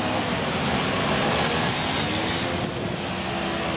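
Several old two-stroke mopeds riding past at low speed, their small engines running together, with the pitches of individual engines rising and falling as they throttle.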